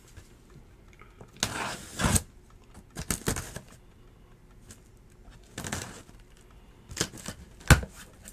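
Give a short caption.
A cardboard case of boxes being opened and handled.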